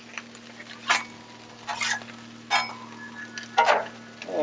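Rice frying in butter on a Blackstone flat-top griddle, sizzling steadily, with about five short scrapes of a metal spatula on the steel cooktop.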